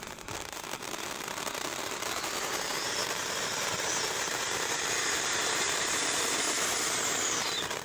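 Cone fountain firework spraying sparks: a steady hissing rush that grows louder over several seconds, then stops sharply near the end as the fountain burns out.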